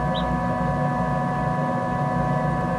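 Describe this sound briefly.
Steady electrical hum of an egg incubator's fan running, with a few fixed whining tones over a low drone.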